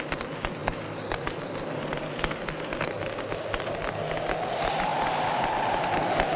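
Steady crackling hiss full of scattered sharp clicks, with a hum-like sound that swells about four and a half seconds in.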